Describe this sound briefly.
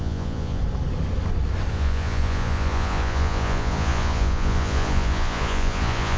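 Ford Explorer's engine running with a steady low rumble while the truck drives through a deep muddy puddle.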